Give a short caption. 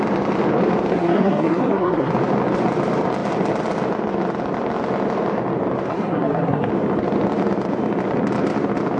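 Space Shuttle Discovery's launch noise, a steady rattling rumble from its solid rocket boosters and main engines during ascent, unbroken throughout.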